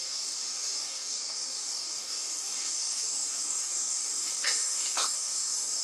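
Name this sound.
insects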